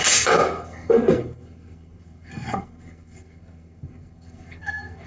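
Kitchen utensil handling: a loud scrape and rattle in the first second, a shorter one just after, then lighter scrapes and taps of a metal spatula on a wooden cutting board.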